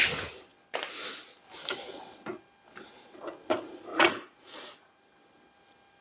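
Ford Model T rear axle shaft and differential gear scraping and clunking metal on metal against the axle housing as they are pulled out, a run of scrapes and knocks for about five seconds.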